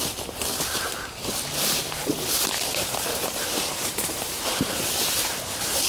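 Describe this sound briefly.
Footsteps through woodland undergrowth: ferns, grass and brush swishing against the legs and twigs crackling underfoot at an irregular pace.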